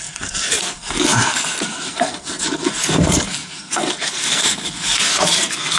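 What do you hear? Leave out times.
Hand tools clinking and scraping on the steel track-tensioner fitting of a John Deere 450J dozer as it is loosened to let the track tension off. Scattered light clicks throughout.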